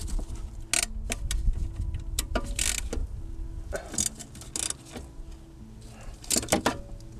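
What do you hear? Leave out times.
Ratchet wrench clicking in short irregular runs as the 17 mm nut on a Mercedes W211 upper control arm ball joint is worked loose, the ball stud held with a hex key. There are scattered knocks of tools against metal.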